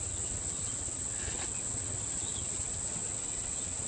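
Chorus of insects shrilling, one steady, unbroken high-pitched tone.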